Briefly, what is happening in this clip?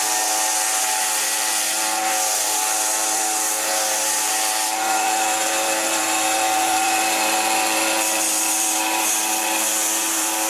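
Delta belt-and-disc bench sander running steadily, its motor hum under a constant high hiss as the narrow sanding belt takes foam off the edge of a foam sword blade.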